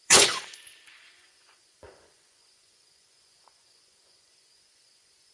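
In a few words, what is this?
rifle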